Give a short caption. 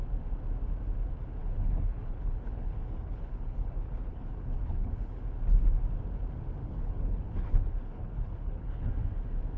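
Steady low rumble of a car driving, heard from inside the cabin: engine and road noise.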